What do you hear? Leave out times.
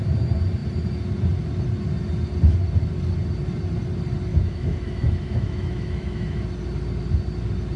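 Toyama Chitetsu city streetcar running along the street, heard from inside the passenger cabin: a steady low rumble of wheels on rail under a constant hum.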